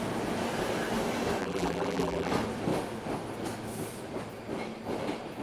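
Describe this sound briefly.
SEPTA Silverliner V electric commuter train pulling out of the station past the platform: steady running noise with a low hum.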